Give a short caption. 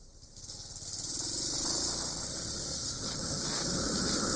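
Wind rush and road noise on a motorcycle-mounted dashcam microphone while riding.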